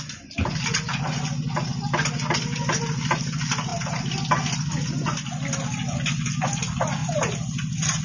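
An egg frying in hot oil in a nonstick pan: steady sizzling with many small crackling pops. A steady low hum joins it about half a second in.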